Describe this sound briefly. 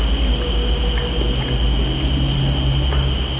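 Close-miked chewing and wet mouth smacks of roast chicken being eaten, with soft squishing as fingers pull the juicy meat apart. Under it runs a steady low hum and a faint high whine.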